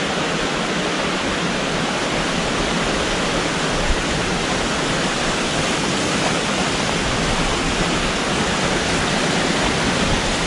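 Small rocky brook running steadily over stones, a constant rushing hiss. Low rumbling bumps come in near the end.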